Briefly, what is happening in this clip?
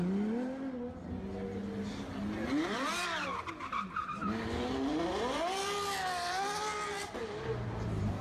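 Ferrari LaFerrari's V12 engine revving up and down again and again as the car drifts.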